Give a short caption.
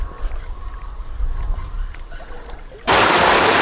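A faint low rumble.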